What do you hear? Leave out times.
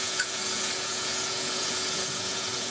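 Pork chops sizzling in hot olive oil in a cast iron frying pan: a steady hiss that slowly fades, with a few faint ticks.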